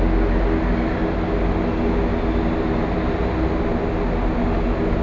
Longshan Temple Station, Taipei - Air-conditioning noise
Air-conditioning noise, Sony PCM D50 + Soundman OKM II